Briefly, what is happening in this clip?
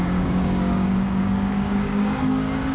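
A 2000 Acura Integra GS-R's 1.8-litre DOHC VTEC four-cylinder, heard from inside the cabin, pulls under full throttle with its pitch climbing steadily.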